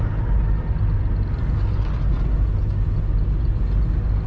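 Semi truck's diesel engine running steadily at low speed, a constant low drone heard from inside the cab.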